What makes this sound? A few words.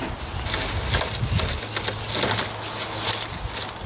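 spray paint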